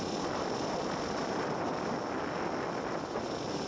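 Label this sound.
propeller motor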